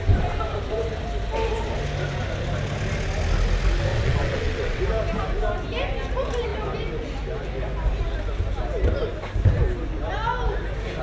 Weidengasse, Köln - Friday evening street live
ambience in Weidengasse, Köln, Friday evening, in front of a restaurant, preparations for a wedding
Cologne, Germany, 6 July